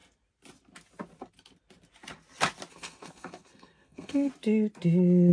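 Light taps, clicks and rustles of paper and a ring-bound booklet being handled on a desk, with one sharper click about two and a half seconds in. Near the end comes a woman's drawn-out hesitation sound.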